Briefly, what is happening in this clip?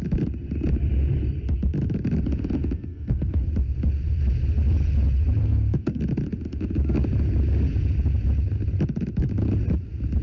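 Fireworks going off in a dense, loud barrage: a constant deep rumble of booms with many sharp cracks and pops over it.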